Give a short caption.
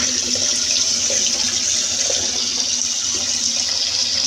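Kitchen tap running in a steady stream onto parboiled dried white beans in a plastic colander, a continuous splashing hiss as the beans are rinsed.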